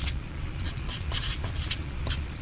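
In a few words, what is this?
marker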